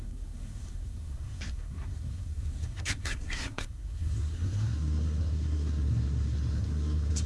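Chevy Silverado 2500's 350 V8 engine heard from inside the cab, pulling the truck away. There are a few sharp clicks about three seconds in. From about halfway it gets louder under throttle and holds a steady pitch with no upshift, which the driver takes to mean the transmission is stuck in one gear, third or so.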